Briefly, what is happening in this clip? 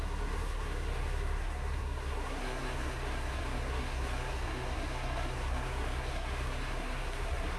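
Zetor 7011 tractor's four-cylinder diesel engine running steadily.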